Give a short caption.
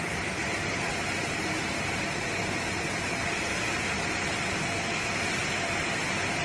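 ZJ-2500 container sterilizing machine running with its chain conveyor: a steady, even mechanical noise that does not change.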